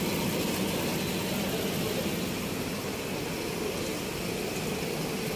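A vehicle engine running steadily at idle.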